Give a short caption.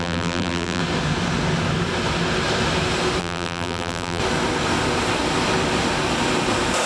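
Jet airliner engine noise in two shots.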